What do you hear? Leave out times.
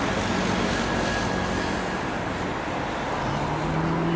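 Busy city road traffic: cars driving past close by.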